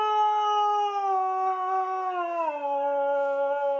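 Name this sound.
dog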